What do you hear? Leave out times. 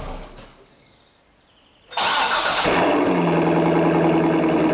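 Chevrolet Corvette C6's 6.0-litre LS2 V8 idling cold on its stock exhaust, which fades out.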